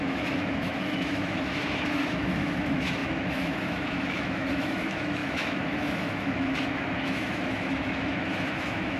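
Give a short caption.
Diesel engine of a concrete mixer pump machine running steadily.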